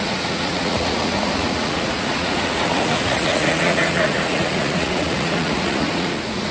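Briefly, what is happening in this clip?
Lionel O-gauge model trains rolling on the layout's track.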